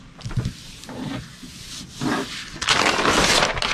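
Hands pressing a sheet of poster board down onto adhesive-backed wrapping paper, with faint paper rustling. About three seconds in, a louder rustle of paper as the large sheet is lifted and turned over.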